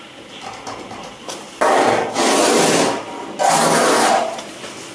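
Pattern paper rustling and a ruler rubbing across it, in two passes of about a second each. The first starts abruptly about two seconds in.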